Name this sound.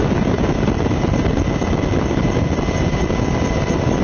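helicopter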